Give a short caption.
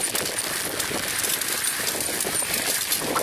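Bicycle rolling over a loose gravel track: tyres crunching and crackling on stones and the frame rattling, picked up by a camera on the handlebar.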